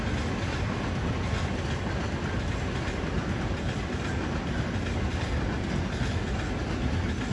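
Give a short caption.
A freight train hauled by a JR Freight DF200 diesel-electric locomotive passes.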